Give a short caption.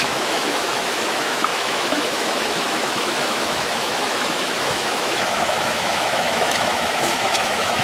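Steady rushing of a forest stream, with a few brief knocks and rustles now and then from someone moving about and handling gear.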